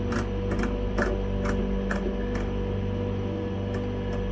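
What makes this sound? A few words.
button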